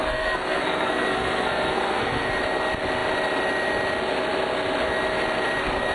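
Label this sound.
generator engine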